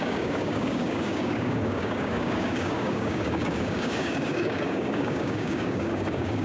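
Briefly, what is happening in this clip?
CN double-stack intermodal train's container-laden well cars rolling past close by, a steady loud rumble with the wheels clicking over the rails.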